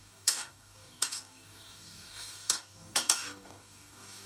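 Metal spatula scraping and knocking against a metal wok while bean sprouts, tofu and minced pork are stir-fried, over a light sizzle. About five sharp strokes, two of them close together about three seconds in.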